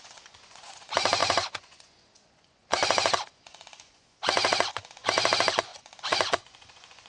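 Airsoft rifle fired on full auto in five short bursts of rapid clicks, each about half a second long, the last one the shortest.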